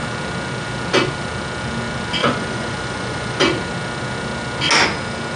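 Tower clock movement from 1928, still on its original mechanism, ticking steadily: a sharp tick about every one and a quarter seconds, five in all, the last one loudest.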